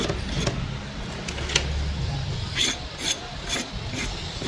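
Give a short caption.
A hand-held blade sawing and scraping along the plastic seam between a lead-acid battery's lid and case, cutting the lid open. It is a rasping scrape broken by many short, sharp clicks.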